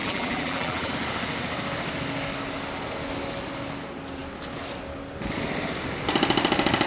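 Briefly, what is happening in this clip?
Pavement breaker hammering rapidly and steadily on the road surface.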